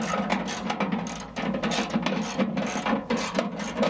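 Hand ratchet wrench clicking rapidly as it drives nylock nuts down onto the handle bolts of a chipper shredder's steel hopper.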